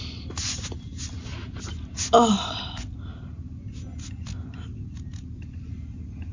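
A person gasps and breathes out sharply, then gives one short groan that falls in pitch about two seconds in, reacting to a losing chess position. A few light laptop trackpad clicks follow over a steady low hum.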